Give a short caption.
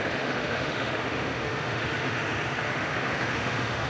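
Diesel locomotives working under power as they haul an empty grain train, a steady engine drone that grows slowly louder as the train draws closer.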